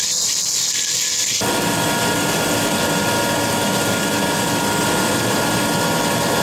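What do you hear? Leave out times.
3-axis CNC mill cutting the teeth of a stainless steel gear with an end mill under flood coolant, on a full-depth finishing pass: a steady hiss of coolant spray with several steady whining tones.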